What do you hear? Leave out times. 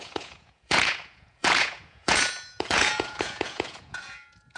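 Pistol shots fired in fast strings during a practical shooting stage: about thirty sharp cracks, mostly in quick pairs, broken by two short pauses.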